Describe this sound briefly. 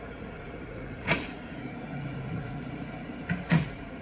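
Komatsu PC78US mini excavator's diesel engine running steadily, with five sharp knocks from the working machine.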